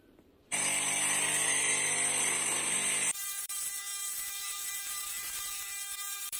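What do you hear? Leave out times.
Small thin cutting disc on a motor-driven spindle running and cutting a hand-held strip of wood.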